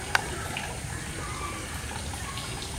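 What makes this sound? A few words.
ambience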